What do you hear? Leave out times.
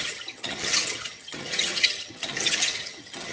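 2001 Simpson Esprit 550 top-load washing machine agitating a load of clothes, water sloshing in the tub in a steady, even rhythm stroke after stroke.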